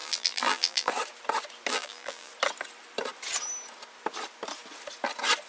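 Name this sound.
scraping tool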